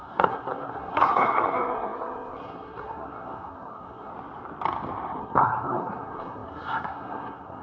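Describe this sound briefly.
Sharp cracks of hockey sticks and pucks, about five in all.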